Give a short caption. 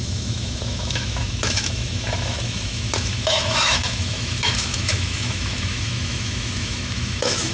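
Sliced red onions and curry leaves dropping into hot coconut oil in an enamelled pot and sizzling, with a steady low hum underneath.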